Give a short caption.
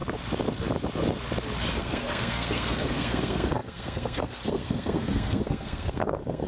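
Diesel engine of a John Deere 35G compact excavator running steadily.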